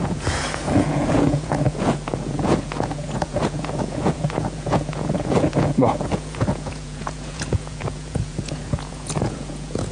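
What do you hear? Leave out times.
A man chewing and biting crunchy food close to a head-worn microphone: irregular crunches and small clicks, with faint crockery sounds.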